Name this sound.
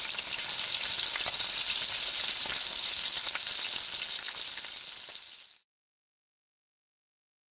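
frying pan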